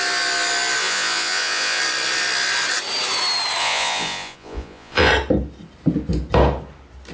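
Circular saw with an abrasive masonry blade cutting a ceramic tile, a loud steady grinding whine. About two and a half seconds in, the cut ends and the motor winds down with a falling whine. Then a few sharp knocks, the two loudest about a second and a half apart.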